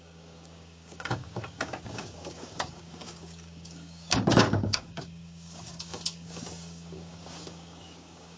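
Knocks and thuds of a wooden cabin door and woodwork while the boat's interior is walked through: a run of light knocks, then the loudest cluster of thuds about four and a half seconds in, then a few lighter clicks. A steady low hum runs underneath.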